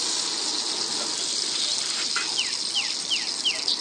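Egg frying in oil on a flat iron griddle (tawa), a steady sizzling hiss. Near the end, four quick falling chirps sound over it.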